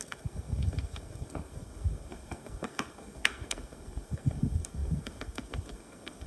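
Woodpecker pecking at tree bark: faint, irregular light taps, several a second at times, over a low rumble.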